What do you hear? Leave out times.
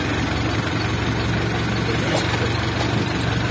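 Fishing boat's engine running steadily at trolling speed: a low, even hum under a wash of wind and sea noise.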